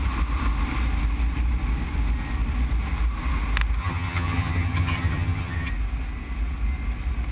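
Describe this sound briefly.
Steady rush of air over the microphone of a camera mounted on a hang glider in flight, heavy with low wind rumble.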